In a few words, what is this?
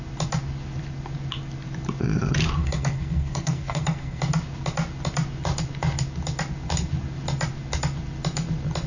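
keyboard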